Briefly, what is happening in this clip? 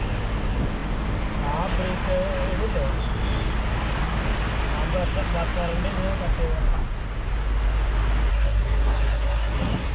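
Wind buffeting the microphone over the steady low rumble of a vehicle moving along a road.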